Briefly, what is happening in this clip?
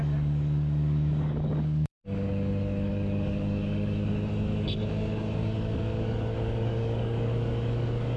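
Motorcycle engine running steadily under way, heard from the rider's seat.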